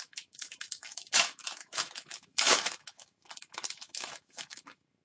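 Foil trading card pack being torn open and crinkled by hand: a run of sharp crackling rustles, loudest about one and a half seconds in and again near three seconds, stopping about five seconds in.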